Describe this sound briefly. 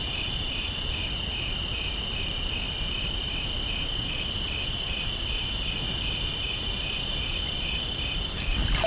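Black bear wallowing in a shallow pool: water sloshing and splashing in short bouts.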